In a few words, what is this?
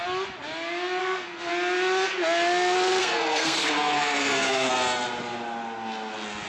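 ATV engine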